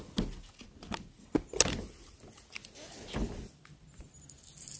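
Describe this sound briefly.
Handling noise from gear being sorted and readied.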